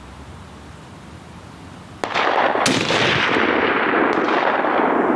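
Rifle shots from a Barrett MRAD Mk22 in .300 Norma Magnum and the range: a sharp report a little over two seconds in, a louder one about half a second later, and a fainter one near the end, each followed by a long rolling echo that slowly fades.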